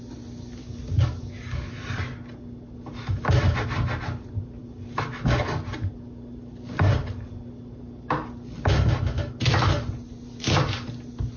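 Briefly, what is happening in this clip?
Kitchen knife chopping on a bamboo cutting board, each stroke a sharp knock of the blade on the board.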